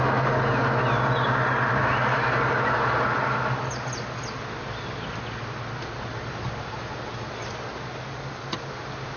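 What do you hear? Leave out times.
Road vehicle engines.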